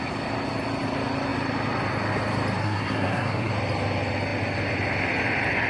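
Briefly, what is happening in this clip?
Motor vehicle engine running, with a low steady hum.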